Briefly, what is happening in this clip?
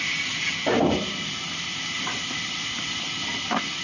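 Wooden offcuts and slabs clattering as they are picked from a pile and tossed onto a heap or truck bed. There are about five louder knocks and several lighter ones at uneven intervals, over a steady high hiss.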